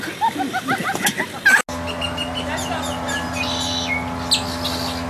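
Small birds chirping in short, rising calls. About two seconds in the background changes to a steady low hum, with more high chirps over it.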